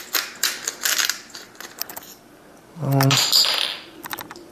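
Kitchen handling sounds from seasoning raw chicken: a quick run of sharp clicks and rattles from seasoning containers and utensils, then a short pause. About three seconds in comes a brief hum of a voice, followed by a short hiss and a few light clicks.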